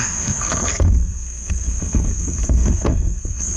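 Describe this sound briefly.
Irregular knocks and bumps on a plastic Hobie Outback kayak and its gear as it shoves off from the bank.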